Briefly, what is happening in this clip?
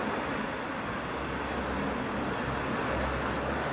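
Steady road traffic on a multi-lane city avenue.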